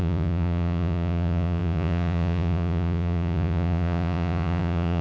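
Motor vehicle engine running at a steady speed: a loud, constant low drone that holds one pitch throughout.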